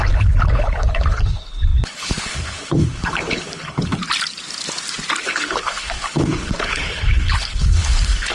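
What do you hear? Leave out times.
Canoe paddling in light rain: irregular splashes, drips and patter of water around the canoe.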